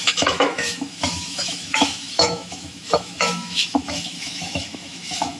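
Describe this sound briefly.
A spoon stirring mango pieces and spice powders in a pan, scraping and clinking against the pan in irregular knocks, some of them leaving a short ring.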